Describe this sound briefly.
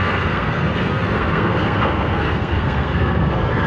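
Jet engines of a Southwest Airlines Boeing 737 at takeoff power as it climbs out overhead: a loud, steady jet noise with a deep rumble and no pauses.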